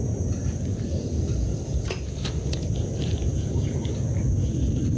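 Steady high-pitched drone of insects in the waterside vegetation, over a low rumble. A few sharp clicks come about two to three seconds in.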